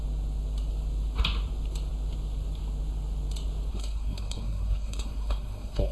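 Computer keyboard keys clicking in a few irregular, scattered keystrokes over a low steady hum.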